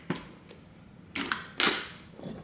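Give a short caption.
Vintage tin-plate toy car being crushed slowly under the weight of heavy boots.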